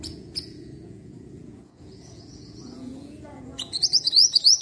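Minivet (mantenan) calling: two short high chirps early, then near the end a loud, rapid run of sharp rising chirps, over a low background rumble.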